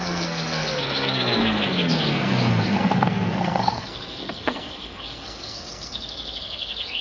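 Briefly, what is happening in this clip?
A car drives off.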